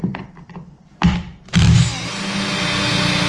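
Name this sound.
cordless drill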